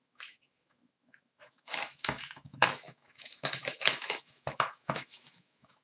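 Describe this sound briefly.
A sealed hobby box of hockey trading-card packs being opened by hand: wrapping and cardboard tearing and crinkling, with the foil packs rustling as they are taken out. The sounds come in irregular bursts.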